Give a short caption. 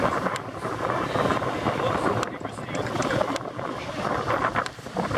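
Wind buffeting the camera microphone, a loud rushing noise that rises and falls, with people's voices mixed in underneath.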